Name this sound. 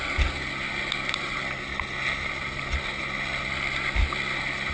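helicopter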